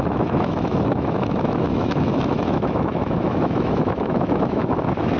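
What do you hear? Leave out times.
Wind buffeting the microphone as a loud, steady rush, mixed with the running noise of travel along a road.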